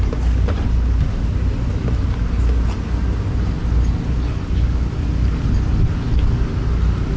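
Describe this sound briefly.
Steady low rumble of wind buffeting the microphone, with a few faint clicks.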